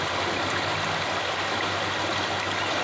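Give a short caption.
Shallow river water flowing steadily over a stony bed.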